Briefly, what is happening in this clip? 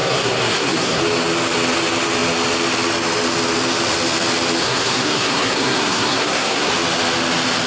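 ATR 72-600 twin turboprop taxiing at low power, its Pratt & Whitney PW127 engines and propellers giving a steady droning hum with a thin high whine on top.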